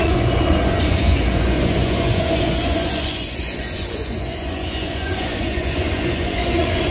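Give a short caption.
Autorack freight cars of a slow-moving freight train rolling past, with a steady low wheel rumble and a sustained wheel squeal. A few clicks and knocks come from the wheels and couplers.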